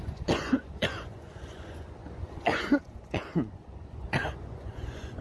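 A person coughing repeatedly, a series of about eight short, hacking coughs in small clusters.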